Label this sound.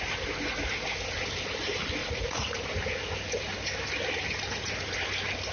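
balloon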